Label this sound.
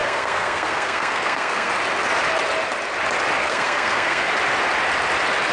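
applause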